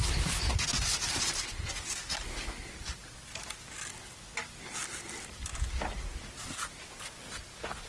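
Footsteps and handling noise on a concrete slab: a burst of rustling and knocks at the start, then scattered clicks and light knocks.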